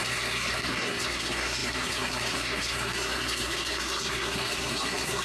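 Water circulating in a 125-gallon saltwater reef aquarium: a steady running-water sound with a faint, steady low hum from the tank's pumps underneath.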